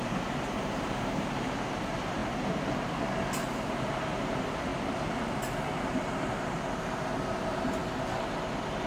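Diesel double-decker coach engine idling steadily, with a low rumble and faint steady hum, under a large concrete bus-station roof. Two short sharp clicks come about three and a half and five and a half seconds in.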